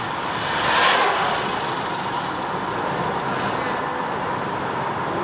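Steady road and engine noise heard inside a moving car, with an oncoming lorry passing about half a second in.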